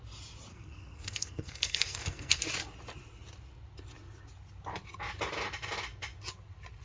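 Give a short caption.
Baseball cards being slid into thin plastic sleeves and handled: faint rustling and scraping of plastic in two stretches, with a few light clicks.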